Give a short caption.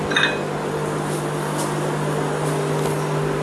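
A steady machine hum.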